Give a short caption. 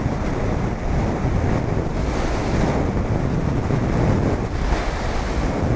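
Wind buffeting the camera microphone of a riding motorcycle, a steady heavy rush that covers the engine.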